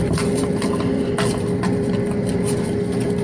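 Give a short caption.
Cardboard box of baking soda being shaken and tapped over a bathroom sink, the powder pattering into the basin with scattered light taps and rustles, over a steady faint hum.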